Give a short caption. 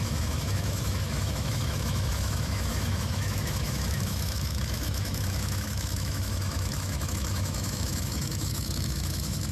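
Top Fuel dragster's supercharged nitromethane V8 engine running very loudly, its revs stepping up and down at times between stretches of steady engine noise.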